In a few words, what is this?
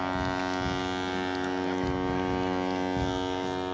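ship horn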